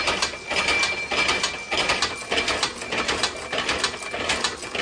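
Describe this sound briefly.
Camphor tablet press running: a fast, regular mechanical clatter as the punch stamps powder into tablets, with a faint steady high whine under it.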